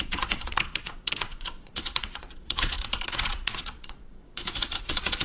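Fast typing on a computer keyboard: quick runs of keystrokes, broken by a short pause a little past the middle and another near the end.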